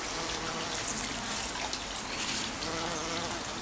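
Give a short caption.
A bumblebee buzzing in flight as it visits a lupin flower.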